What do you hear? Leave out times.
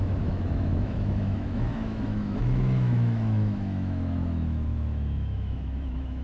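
Triumph Tiger 850 Sport's inline three-cylinder engine heard from the rider's seat, its revs rising and falling again and again through gear changes, accelerating and slowing for bends.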